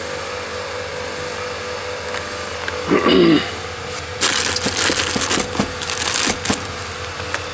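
Plastic parts organiser case being handled, its lid and the boxed contactors inside clicking and rattling for a couple of seconds, over a steady mechanical hum. A brief loud pitched sound comes about three seconds in, just before the rattling.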